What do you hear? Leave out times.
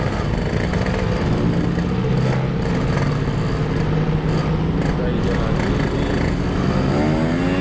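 Yamaha RX-King's 135cc two-stroke single-cylinder engine under way.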